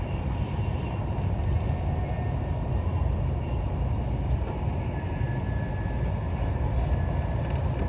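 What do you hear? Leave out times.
Running noise heard inside a Class 390 Pendolino electric train at speed: a steady low rumble of wheels on rail, with a few faint steady whines above it.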